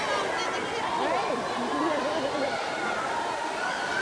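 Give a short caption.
Steady rush of water pouring from an indoor water park's spray features and splashing in the pool, with a din of many children's voices across the pool hall.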